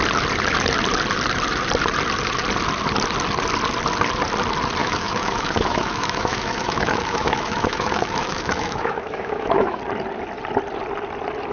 Sound effects > Objects / House appliances
Gladys Hydrophone recording of water pouring into a bathroom sink from a tap at various flow rates including draining water from the sink.